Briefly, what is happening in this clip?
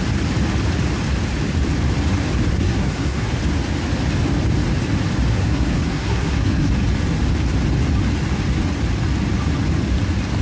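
Thunderstorm: a continuous low rumble of thunder that swells and eases a little, over a steady hiss of rain.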